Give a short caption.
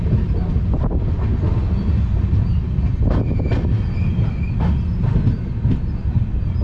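Express passenger train running, a steady rumble with the wheels clattering on the rails.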